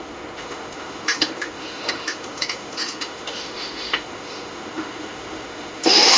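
Light clicks and taps of a knife cutting onion into pieces over a glass bowl. About six seconds in, a Sujata mixer grinder starts up loud, its motor whine rising as it grinds onion into melon-seed paste.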